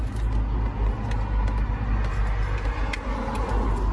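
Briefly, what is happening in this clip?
Plastic wiring-harness connectors clicking and rustling as hands work them into a car's dashboard wiring, with scattered sharp clicks over a steady low hum from the car.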